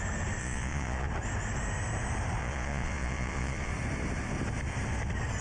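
RC touring car driving fast on an asphalt track, heard from a camera mounted on the car: a whine from the car that rises and falls in pitch several times as it speeds up and slows down, over a heavy, steady low rumble.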